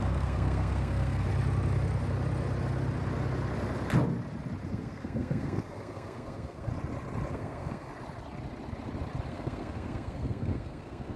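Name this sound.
truck engine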